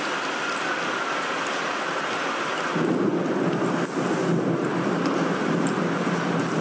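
Thunderstorm audio: steady heavy rain and wind hiss. About two and a half seconds in, a strong low rumble sets in and carries on.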